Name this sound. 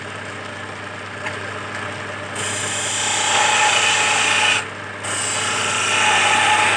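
wood lathe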